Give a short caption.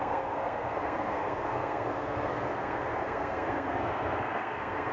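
Twin General Electric F404 turbofans of US Marine F/A-18D Hornets at low taxi power, giving a steady jet roar and whine as the jets roll along the runway.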